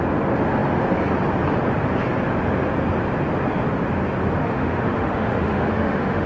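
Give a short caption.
Kenworth semi tractor's diesel engine running as the truck pulls a loaded tanker trailer through a turn, a steady heavy rumble that barely changes in level.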